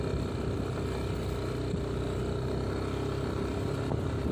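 Yamaha NMAX scooter's engine running steadily while riding up a rough dirt track.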